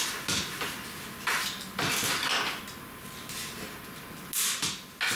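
Plastic cable ties being pulled tight around bundled computer cables, with the cables rustling and several sharp clicks, the loudest about four and a half seconds in.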